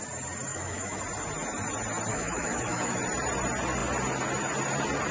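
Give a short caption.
SkyDrive SD-03 flying car's electric contra-rotating propellers spinning up on the ground.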